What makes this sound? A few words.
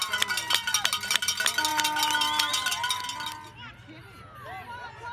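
cowbell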